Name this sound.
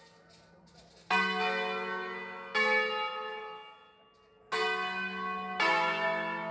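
church bell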